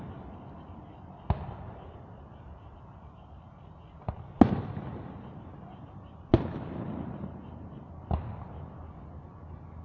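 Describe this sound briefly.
Aerial firework shells bursting.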